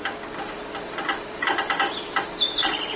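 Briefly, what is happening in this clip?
Small screwdriver turning and seating a tiny mounting screw of a new micro switch on a gas water heater's water valve.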